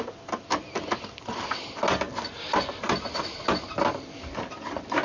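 Screwdriver driving screws into the plastic engine cover of a Briggs & Stratton 625-series mower engine: irregular clicks and knocks of tool, screws and plastic, the loudest a little over one and a half seconds in.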